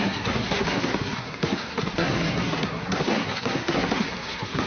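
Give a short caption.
Aerial firework display at its height: loud, rapid, overlapping bangs and bursts following one another with hardly a pause.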